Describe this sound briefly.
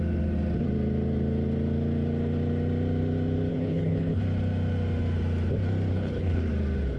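Race motorcycle engine heard from onboard, revving hard through the gears. Its pitch climbs, steps at shifts, drops several times as the bike slows and downshifts for corners.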